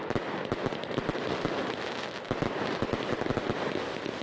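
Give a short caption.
Aerial fireworks firing and bursting in a rapid, unbroken barrage.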